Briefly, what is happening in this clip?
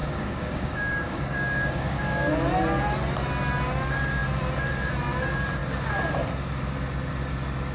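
Terex Fuchs MHL 340 material handler's diesel engine running steadily.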